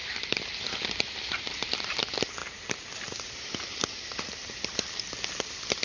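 Heavy rain falling steadily, with many sharp, irregular drop hits close by.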